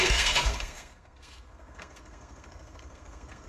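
1963 Corvair's air-cooled flat-six cranked by the starter for about a second without catching, then a pause.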